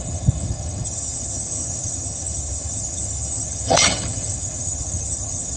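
A driver striking a golf ball off a tee: one sharp crack about three and a half seconds in, over a steady high hiss.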